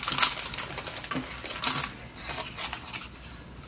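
Paper and card being handled over tissue paper: a run of crisp rustles and light taps in the first two seconds, then quieter, sparser rustling.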